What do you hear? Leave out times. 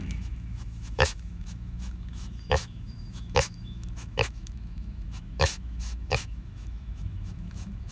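Pig snuffling around.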